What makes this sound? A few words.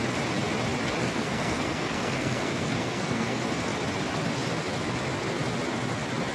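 rain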